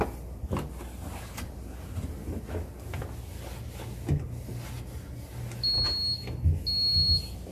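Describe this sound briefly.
LG side-by-side refrigerator's door-open alarm beeping.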